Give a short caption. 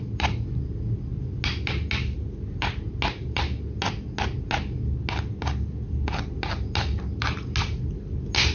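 A knife slicing through fresh produce on a cutting board: a run of short, crisp cuts and taps, some coming in quick clusters.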